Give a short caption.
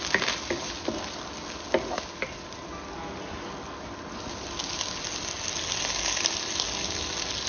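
Aromatics (garlic, ginger, scallion and dried chilies) frying in oil in a nonstick wok.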